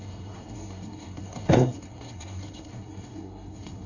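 Steady low hum of a supermarket aisle, broken about two seconds in by a single loud thump.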